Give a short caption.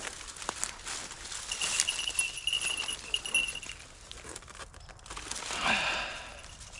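Footsteps.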